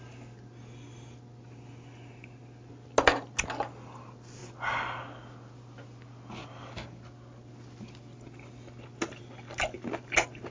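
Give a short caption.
Close-up chewing of boiled white whelk meat.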